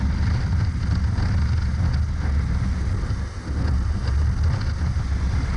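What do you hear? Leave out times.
Honda CB500X's parallel-twin engine running at a steady cruise, under heavy wind rush on the camera microphone.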